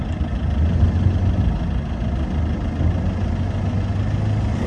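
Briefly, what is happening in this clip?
2004 Iveco 35C10 tipper truck's diesel engine idling.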